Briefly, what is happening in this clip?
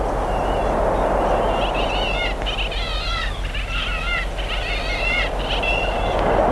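Opening of an experimental 1970s album track.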